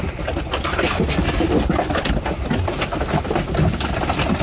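Boer goats' hooves clattering and knocking on a slatted wooden pen floor as the herd is driven across the pen, with a couple of louder knocks, one about two seconds in and one near the end.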